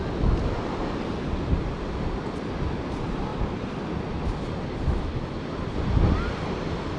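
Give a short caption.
Ocean surf washing steadily, with wind buffeting the microphone in irregular low gusts.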